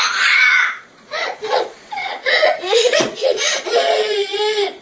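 A young child laughing and squealing in short bursts, then one long high squeal about four seconds in.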